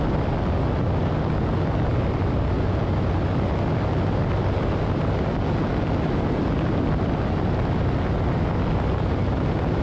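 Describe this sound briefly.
Moto Guzzi Griso's V-twin engine running at a steady cruise, with wind rushing over the microphone.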